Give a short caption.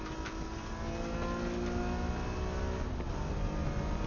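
Race car engine at full throttle, heard from inside the cockpit, revving up through third gear to about 7000 rpm.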